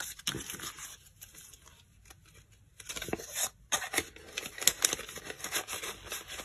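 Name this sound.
paper money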